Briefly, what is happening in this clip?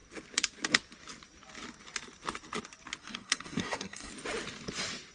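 A backpack and a plastic water bottle being handled and searched: irregular sharp clicks, taps and rustling.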